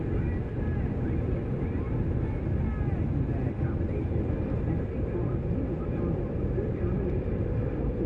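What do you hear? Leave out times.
Steady low road and engine rumble inside a moving car's cabin, with faint indistinct talk underneath.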